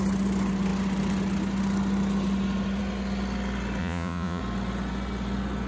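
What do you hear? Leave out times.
Kioti CK4010 tractor's diesel engine working hard, driving a rear rotary cutter through tall dry grass.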